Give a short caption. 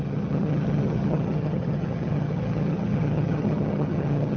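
A Rusi motorcycle's engine running at a steady cruise while riding, with a low, even hum under a constant rush of wind and road noise.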